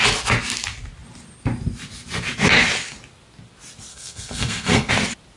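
Knife cutting through an orange's peel and flesh on a cutting board: three spells of rasping cutting strokes with short gaps between, the loudest, sharpest stroke about halfway through.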